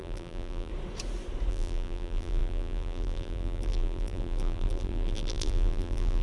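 Car driving up a multi-storey car park ramp, heard from inside the cabin: a steady low rumble of engine and tyres, with scattered light clicks and a short high hiss near the end.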